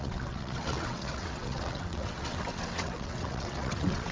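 Water lapping against a kayak's hull, with wind on the microphone and a faint steady low hum, plus a few small ticks.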